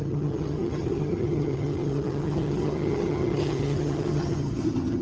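Psyké Underground indoor roller coaster train running along its track, a loud steady rumble.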